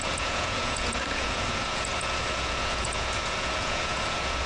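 Steady hiss and low hum of background noise, with faint, sharp clicks of a computer mouse, mostly in quick pairs, about once a second.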